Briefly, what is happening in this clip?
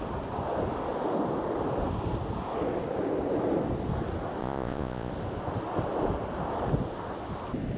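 Surf washing against a rocky shore, mixed with wind buffeting the microphone: a continuous rush of noise with slow swells in loudness.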